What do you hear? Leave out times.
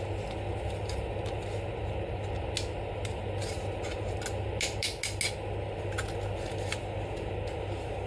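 A hard plastic Black Panther action figure is handled and posed by hand.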